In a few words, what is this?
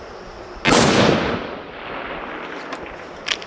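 rifle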